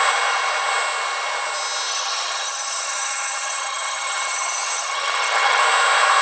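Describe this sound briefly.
Table saw cutting a curved maple jaw piece held in a clamped sled: a loud, steady sawing noise with a whine of several steady tones.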